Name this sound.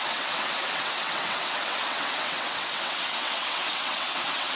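river rapids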